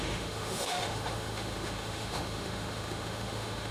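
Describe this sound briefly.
Farmtrac 675DTN tractor engine running steadily while its front loader sets a wrapped silage bale onto a stacked trailer load.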